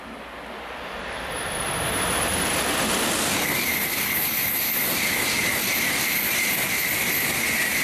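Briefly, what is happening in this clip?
A Tokaido Shinkansen bullet train running past on the station track.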